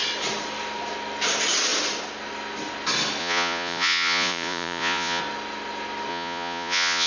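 Stainless-steel cheesemaking equipment clanking and rattling as it is handled: several sharp metal knocks, with a longer scraping rattle about one and a half seconds in. A steady hum runs underneath.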